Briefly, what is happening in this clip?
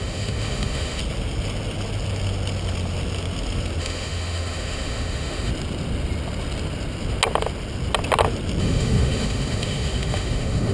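Bicycle tyres rolling on a crushed-stone trail, a steady low rumble, with a few sharp knocks from the bike jolting over bumps.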